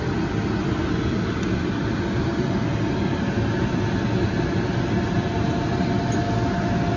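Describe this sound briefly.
Steady low mechanical hum from a running kitchen appliance.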